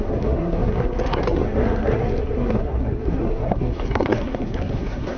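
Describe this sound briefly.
Wind rushing over the action-camera microphone together with the tyre and trail rumble of a mountain bike descending dirt singletrack, with a few short clatters from bumps.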